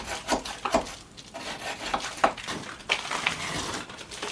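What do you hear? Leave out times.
Old wallpaper and plaster remnants being torn and scraped by hand off a log wall.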